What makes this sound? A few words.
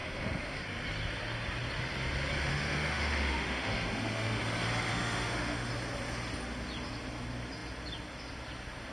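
vehicle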